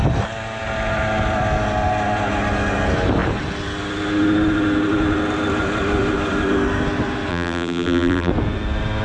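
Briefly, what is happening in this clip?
50cc moped engine running under way, its pitch shifting with the throttle and dipping briefly several times.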